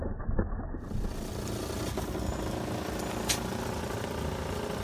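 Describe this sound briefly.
A motor-driven soil sifter running.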